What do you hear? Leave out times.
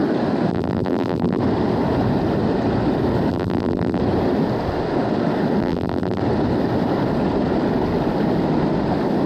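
Creek water running steadily: a continuous rushing with no breaks.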